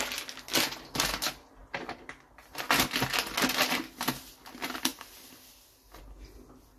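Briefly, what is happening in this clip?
Dry polenta meal poured into a plastic container on a kitchen scale, making short bursts of rustling hiss, with a couple of single knocks between the pours.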